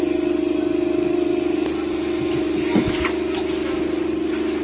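Steady machine hum with a constant pitch, with a couple of faint knocks, one about two and a half seconds in and one near the end.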